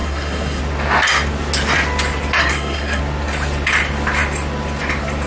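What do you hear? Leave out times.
Small metal bed-frame hardware clinking against a metal corner bracket as it is fitted by hand: a handful of sharp clicks.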